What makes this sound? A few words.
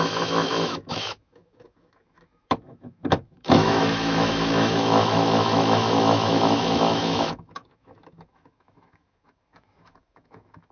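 cordless ratchet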